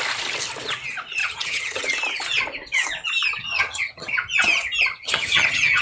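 Water splashes out of a plastic basin at the start, then many birds chirp busily, with short high falling calls several times a second.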